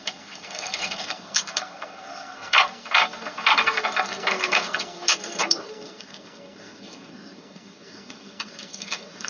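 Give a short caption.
Hand work on a metal lathe chuck: irregular metal clinks, knocks and scrapes as a wrench works the chuck and the heavy steel chuck is handled on the spindle. A few louder clattering knocks stand out.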